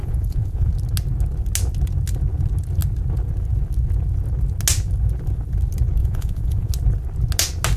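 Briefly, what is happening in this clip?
Wood fire crackling in a fireplace: irregular sharp pops and snaps, a few louder ones scattered through, over a steady low rumble of the burning.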